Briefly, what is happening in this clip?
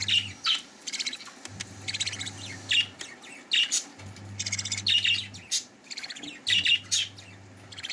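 Budgerigars chirping: a rapid run of short, high chirps that comes in clusters.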